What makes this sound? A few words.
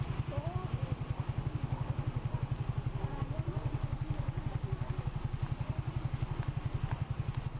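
engine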